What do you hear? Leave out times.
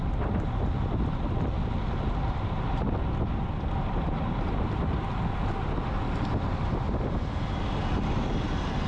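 Steady wind noise rushing over the microphone of a camera mounted on a moving road bike at race speed.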